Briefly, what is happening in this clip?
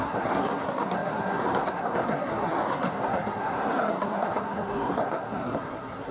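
Miniature railroad train: its horn gives a short toot.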